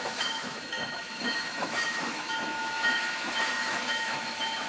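Oil-fired narrow-gauge steam locomotive (White Pass & Yukon Route No. 73) venting steam with a steady hiss, scattered light ticks and a steady high whine that fades about halfway through.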